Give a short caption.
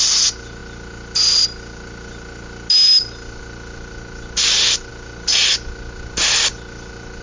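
Short blasts of compressed air from a blow gun nozzle pressed into a carburetor's passages and jets, about fifteen quick hisses in a row, a few with a brief high whistle, testing which passages blow through clear.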